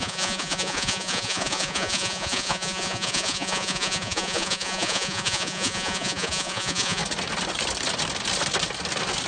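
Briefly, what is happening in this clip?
Hail pelting a vehicle's body and windshield, a loud, dense, continuous clatter of impacts.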